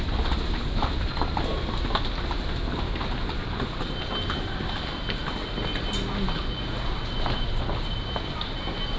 員林車站, Yuanlin City - Walking at the station
From the station platform to walk outside